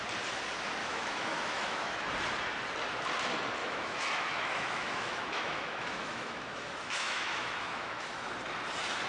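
Ice hockey play in a rink: a steady hiss of skates cutting the ice and arena noise, with several sharp knocks of sticks and puck, the loudest about six and a half seconds in.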